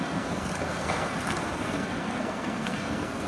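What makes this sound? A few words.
skateboard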